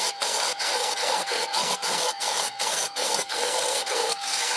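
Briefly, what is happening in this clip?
Wood-turning chisel cutting a spinning wooden blank on a wood lathe: a continuous scraping, rasping cut full of rapid chatter, stopping briefly a few times as the tool is lifted off, over a steady tone from the running lathe.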